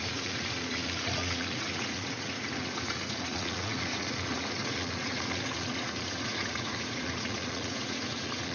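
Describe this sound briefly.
Sun-dried raw mango pieces sizzling steadily as they fry in hot mustard oil.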